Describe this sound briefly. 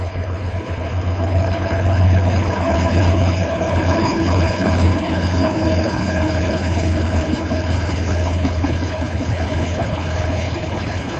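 Two ST40s diesel locomotives hauling a freight train of open coal wagons pass by.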